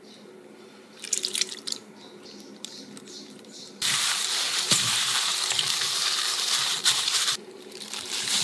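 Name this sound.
food mixing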